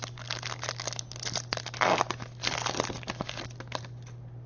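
A foil trading-card pack wrapper torn open and crinkled by hand: a dense run of crackling and tearing with sharp snaps for about four seconds, then quieter rustling as the cards are handled.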